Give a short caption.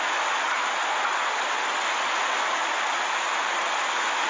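Hurricane-force wind blowing in a loud, steady rush without let-up.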